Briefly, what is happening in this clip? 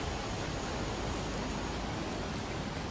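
Steady outdoor background noise, with a few faint, brief sounds from a flock of feral pigeons and ducks crowding around to be hand-fed.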